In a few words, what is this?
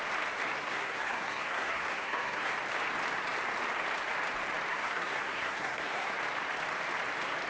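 applause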